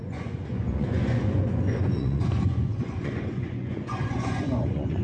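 Outdoor city ambience: a steady low rumble of background noise, with faint voices about four seconds in.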